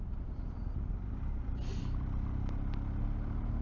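BMW R 1250 GS boxer-twin engine running as the motorcycle rides along, a steady low rumble mixed with road and wind noise. A steady engine note stands out from a little before halfway, and a brief hiss comes at about the midpoint.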